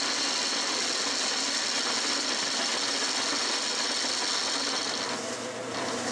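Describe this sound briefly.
Metal lathe drilling through an aluminium casting with a large twist drill held in the tailstock: a steady cutting and grinding noise over the hum of the running spindle.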